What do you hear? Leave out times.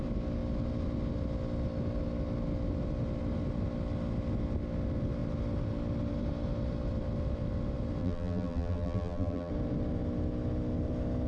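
KTM Duke 200's single-cylinder engine running at a steady cruise.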